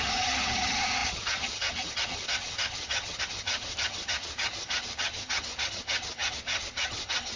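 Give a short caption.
Air-powered hand tool working at the driving-wheel crank pins of a steam locomotive.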